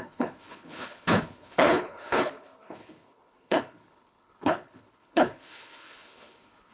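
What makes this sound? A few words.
wooden boards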